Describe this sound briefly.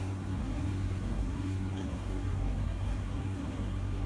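Stationary SMRT C151A metro train.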